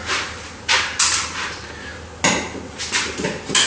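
A paper drawing being unpinned from a wall: about five short, sharp rustles and clicks of paper and pins as it is worked loose.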